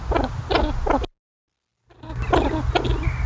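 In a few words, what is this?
pheasant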